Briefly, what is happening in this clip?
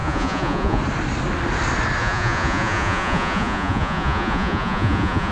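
Steady road noise of a car driving: a low rumble with wind noise on the microphone.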